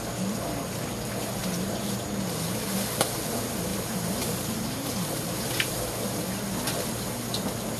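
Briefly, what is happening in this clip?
Eel fillets sizzling on a wire grill over charcoal.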